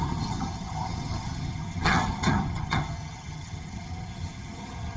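Kobelco SK200 hydraulic excavator's diesel engine running steadily while the machine digs, with three sharp knocks about two seconds in, the first the loudest, as the bucket comes down into the soil.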